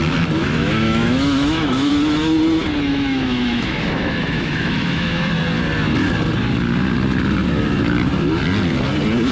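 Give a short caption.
2021 KTM 300 EXC two-stroke enduro bike ridden hard around a motocross track. The engine revs up and drops back again and again as the rider works the throttle and gears.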